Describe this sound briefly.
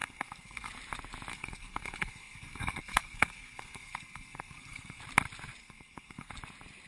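Rushing river water around a canoe running a riffle, with frequent sharp splashes and knocks against the hull.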